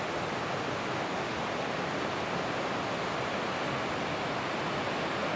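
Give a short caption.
Steady rush of fast-flowing water from the white-water mountain river and waterfalls, an even, unbroken noise throughout.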